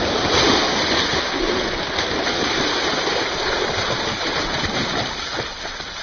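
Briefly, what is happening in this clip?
Small river flowing, an even rushing of water with a few brief dips.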